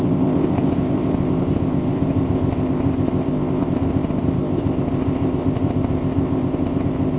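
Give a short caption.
A lake cruise boat's engine running at a steady cruising speed, heard on board as an even, unchanging low drone.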